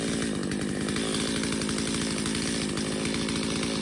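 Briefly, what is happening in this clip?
Chainsaw running steadily, noodling a large flat sycamore round (ripping along the grain) into firewood slabs.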